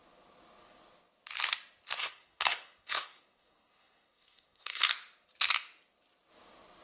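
Hand-twisted spice mills grinding over a bowl: black pepper in four short grinding bursts, then a wooden salt mill in two more about a second later.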